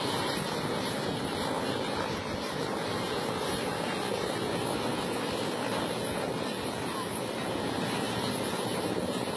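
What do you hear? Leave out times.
Mi-17-type military helicopter hovering low over the water, its rotors and turbine engines making a loud, steady noise that does not let up.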